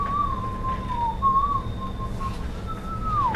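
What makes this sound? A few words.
whistling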